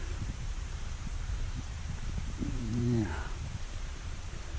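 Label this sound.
rain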